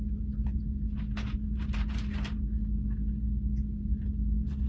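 Steady low hum of room tone, with scattered soft clicks and a short rustle about two seconds in and another near the end, from small objects being handled.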